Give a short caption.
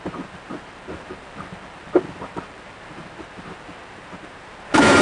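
A drill-driven stone cylinder hone working the bore of a machined aluminium cylinder, lubricated with isopropyl alcohol, to blend the two halves of the bore.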